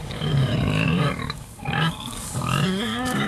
Pig Grunt 04
A pig grunts at another pig (or creature) in annoyance.
nature, animals, annoyed, farm, creature